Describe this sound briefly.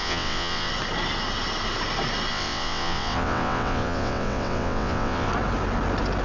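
Steady engine and road noise inside a heavy vehicle's cab, recorded by a dashcam.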